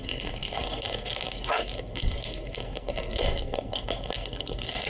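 Foil wrapper of a Pokémon Sun & Moon booster pack crinkling in irregular crackles as it is handled and torn open.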